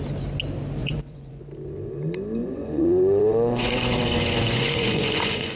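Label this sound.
robotic lawn mower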